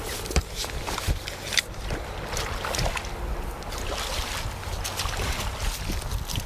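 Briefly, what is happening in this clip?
Steady low rumble on the microphone, with repeated sharp knocks and clatter as a striped bass is netted at the side of a bass boat, its deck and gear being handled.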